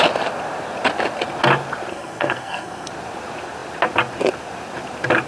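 Irregular crunching footsteps in snow, and a few sharp clicks and knocks as the lid of a plastic sap-collection bucket is handled.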